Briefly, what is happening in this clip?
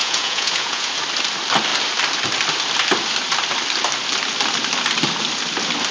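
A hailstorm with heavy rain: a dense, steady hiss of falling rain, peppered throughout with sharp clicks and knocks of hailstones striking the ground and the house.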